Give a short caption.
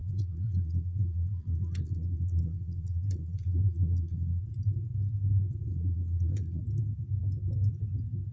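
Wood fire burning around an ankle boot: a steady low rumble of flame with irregular sharp crackles and pops.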